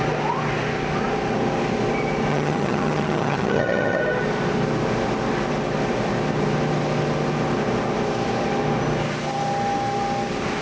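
Tsugami TMA8 CNC mill-turn center running a milling cycle: a steady mechanical whir of the spindles and coolant with a steady tone over it. A brief rapid pulsing about three and a half seconds in, and a louder tone for about a second near the end.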